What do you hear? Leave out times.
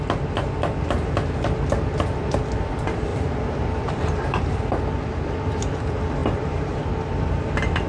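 Metal utensils and bowls clinking and knocking.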